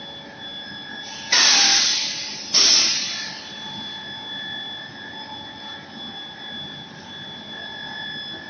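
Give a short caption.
Pneumatic press with a steady machine hum, broken by short, loud bursts of air hiss that die away quickly.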